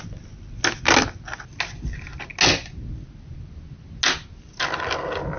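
Sharp metallic clicks and taps as the recoil spring of a rusty metal toy Colt 1911 is worked off its guide rod and set down on a wooden workbench. The loudest click comes about two and a half seconds in, and a short scraping rustle follows near the end.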